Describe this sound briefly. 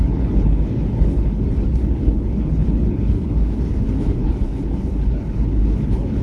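Jet airliner cabin noise while rolling along the runway after landing: a steady low rumble of engines and wheels, with a faint steady tone above it.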